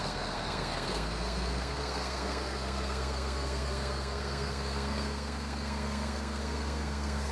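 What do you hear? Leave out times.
Wheel loader's diesel engine running under load.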